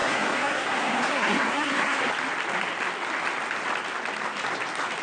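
A large seated congregation applauding: dense, steady clapping that eases slightly toward the end.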